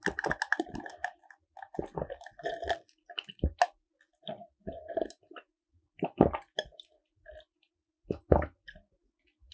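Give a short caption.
Close-miked gulping and swallowing of a cold drink from a glass mug, with clicks and short clinks from the glass and its ice.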